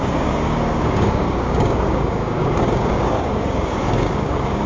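Go-kart engines idling, a steady mechanical din, swelling briefly louder near the end.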